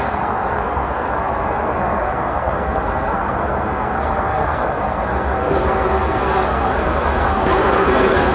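An electric train approaching along the line, its running noise a low steady rumble that slowly grows louder, with a faint steady hum.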